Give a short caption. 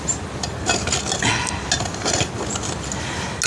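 Hand digging tool scraping and scratching through gravelly soil, with light clinks and ticks as it strikes stones and buried glass.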